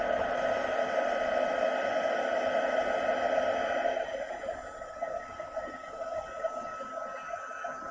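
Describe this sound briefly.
Heat embossing gun running, a steady rush of hot air with a constant fan whine, melting gold embossing powder on a stamped card.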